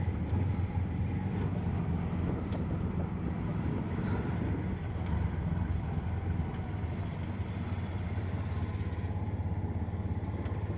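Auto-rickshaw engine running steadily as it drives along, heard from inside the passenger compartment.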